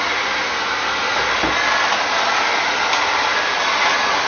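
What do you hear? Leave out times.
Electric hand mixer running steadily with its beaters in a stainless steel bowl of mashed food. The beaters give occasional sharp clicks as they knock against the bowl.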